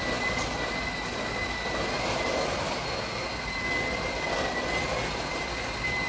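Handheld electric mixer running steadily with a high-pitched motor whine, its beaters whisking cake batter in a stainless steel bowl.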